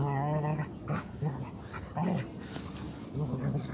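Dogs play-fighting, a husky puppy wrestling under a larger white dog, with growling whines: a wavering whine-growl for about half a second near the start, then several short growls, the loudest a little after two seconds.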